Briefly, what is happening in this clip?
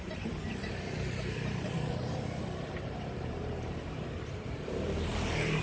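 Street traffic: vehicle engines running.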